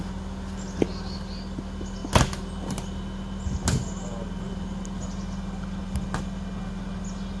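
Heavy machine engine running at a steady low drone, with a few sharp knocks and clacks on top, the loudest about two seconds in.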